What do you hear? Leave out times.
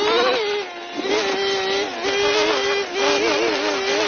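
Two-stroke brush cutter running at high revs, its buzzing pitch dipping and rising as the load changes while cutting grass.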